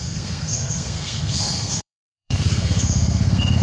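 Short, high bird chirps repeating in the background. After the sound cuts out for half a second about two seconds in, a low, rapidly pulsing engine hum comes in and grows steadily louder, becoming the loudest sound.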